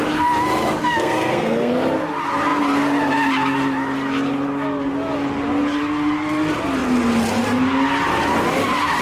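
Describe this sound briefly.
A car doing donuts, its engine held at high revs while the rear tyres spin and screech on the asphalt. The engine note dips briefly and climbs back several times as the throttle is eased and reapplied.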